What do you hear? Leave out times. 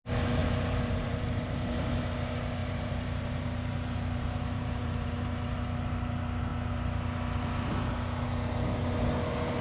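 Brabus-tuned Mercedes-Benz CLS engine idling steadily with a low rumble.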